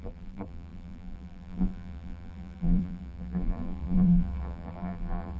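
Off-road vehicle's engine running low and steady while crawling over rock, with a few sharp knocks scattered through and a louder surge about four seconds in.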